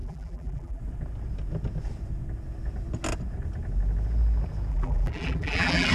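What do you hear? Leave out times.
Car engine running with a low rumble.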